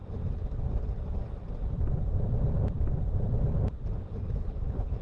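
Wind buffeting the microphone in gusts over the wash of breaking surf, with two sharp clicks about two and a half and three and a half seconds in.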